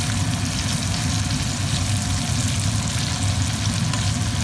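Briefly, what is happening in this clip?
Green beans frying in oil in a skillet, a steady sizzle over a low hum.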